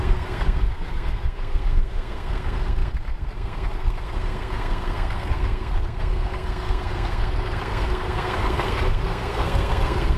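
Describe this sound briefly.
Bukh Juno tractor's diesel engine running steadily under load while pulling a mounted plough.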